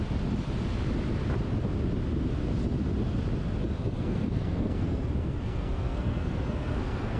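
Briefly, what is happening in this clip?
Steady wind rush on the microphone of a moving motorcycle taxi, with a constant low rumble of the motorcycle and its tyres on the road underneath.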